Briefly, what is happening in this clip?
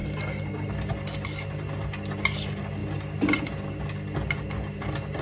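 Candy Smart front-loading washing machine in its wash cycle.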